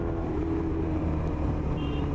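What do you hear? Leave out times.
Motorcycle engine running while riding, its pitch slowly falling as the bike eases off.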